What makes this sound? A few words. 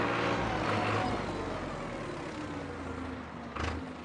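tractor engine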